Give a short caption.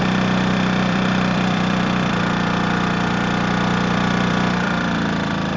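Generac iX2000 inverter generator running steadily at its high setting with no load.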